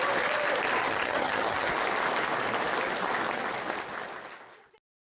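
Audience applauding, fading out over the last second and cutting to silence about five seconds in.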